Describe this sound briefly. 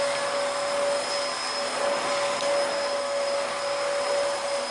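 Bissell vacuum cleaner running over a rug, its motor a steady whine over rushing air, the level swelling and easing slightly as it is pushed back and forth. A few sharp clicks come as bits of debris are sucked up.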